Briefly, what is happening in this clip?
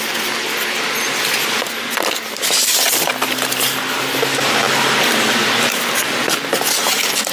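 Cardboard parts boxes and packaging being handled and shifted inside a shipping carton: rustling and scraping, with many short sharp knocks and taps.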